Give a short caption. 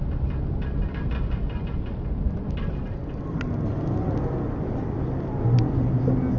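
City street traffic.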